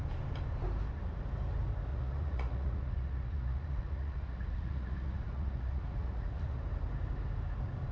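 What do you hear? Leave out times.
Volvo compact excavator's diesel engine running close by with a steady low rumble.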